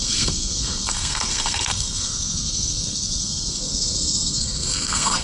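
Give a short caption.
Insects trilling in a high, fast-pulsing chorus that swells and fades, over a low rumble. A few sharp clicks come through.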